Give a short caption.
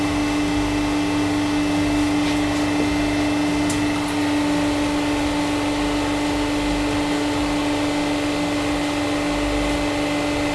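Home-made hydraulic press's pump unit running with a steady hum and a constant tone, while the pressure is slowly built up through the regulator valve.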